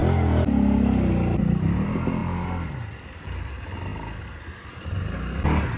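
Kawasaki Brute ATV engine revving and falling back: it settles to a low idle about halfway through, then revs up again near the end.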